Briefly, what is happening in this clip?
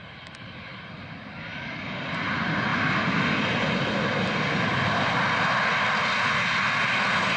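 Airbus A320 jet engines running as the airliner moves past on the ground close by.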